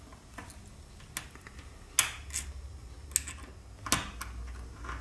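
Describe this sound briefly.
Scattered sharp clicks and taps of small repair tools and smartphone parts being handled, a few at a time with pauses between.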